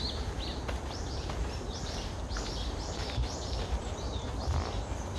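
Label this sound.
bird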